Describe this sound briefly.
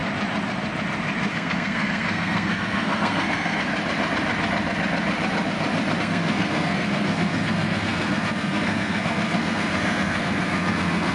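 Pair of ALCo-design diesel locomotives running with a train, their engine and rail noise loud and steady, with a clickety-clack of wheels.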